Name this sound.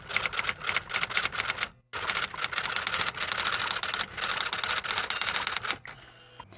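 typewriter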